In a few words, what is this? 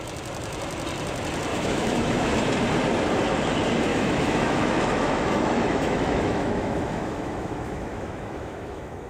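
diesel locomotive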